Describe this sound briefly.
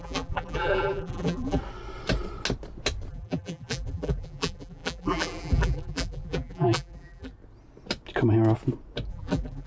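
Irregular sharp clicks and rattles of plastic dashboard trim and wiring being handled while a USB charger panel is fitted.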